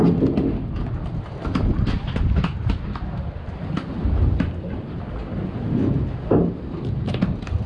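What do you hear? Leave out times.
Knocks, clicks and thumps of fish being unhooked and dropped into a plastic esky (fish cooler), scattered over a steady low rumble.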